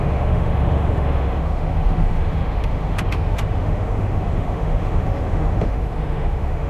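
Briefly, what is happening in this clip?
Heavy truck's diesel engine pulling steadily up a long mountain grade.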